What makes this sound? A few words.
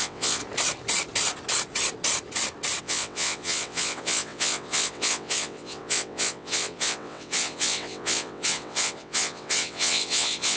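spray can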